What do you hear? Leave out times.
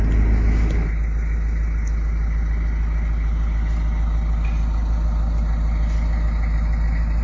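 Narrowboat diesel engine running steadily at low revs.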